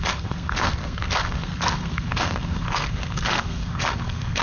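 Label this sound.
footsteps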